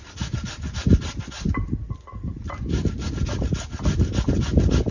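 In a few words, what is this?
box grater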